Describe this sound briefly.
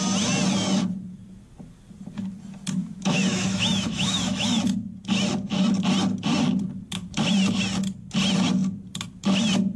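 Cordless drill boring a spade bit into wooden truck-bed planks, run in many short bursts that start and stop again and again.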